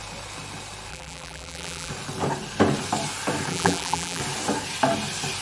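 Sliced onions and chopped tomato sizzling in hot oil in a black nonstick pan. From about two seconds in, a wooden spatula stirs and knocks against the pan two or three times a second.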